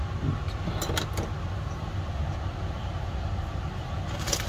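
Steady low background rumble, with a few brief clicks and taps about a second in and again near the end.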